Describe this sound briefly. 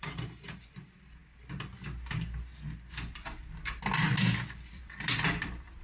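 Plastic housing of a Kaufel emergency exit light being pressed and clipped onto its plastic wall base by hand.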